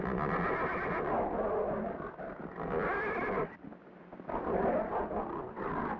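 A black stallion neighing: three long, loud neighs with short gaps between them.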